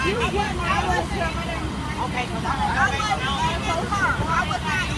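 Indistinct talk of several people at once, over the steady low rumble of emergency vehicles idling.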